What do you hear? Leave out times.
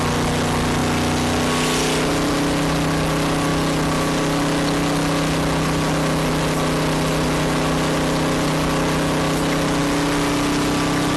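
Stock car's V8 engine heard from inside the cockpit, accelerating hard under full load.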